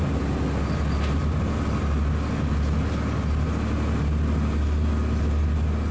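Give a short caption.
2002 Blue Bird CS bus's Cummins ISC diesel engine running under way, heard from inside the cabin, its low hum stepping to a different pitch a few times as the Allison automatic transmission shifts.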